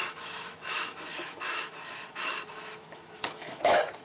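English bulldog gnawing on the edge of a wooden door, his teeth rasping against the wood in repeated scraping strokes about twice a second. One louder, sharp sound comes near the end.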